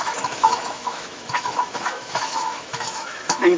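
Chopped wild taro greens being swept by hand off a steel plate into an aluminium pot: the greens rustle and scrape across the metal, with many small clicks of metal.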